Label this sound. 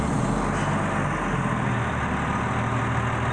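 garbage truck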